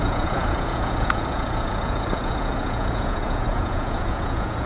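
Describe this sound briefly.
Steady background noise of motor traffic.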